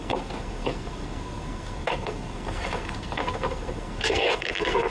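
Small plastic toy accessories clicking and tapping against a plastic playset as they are set in place, with a busier clatter of knocks and handling noise near the end.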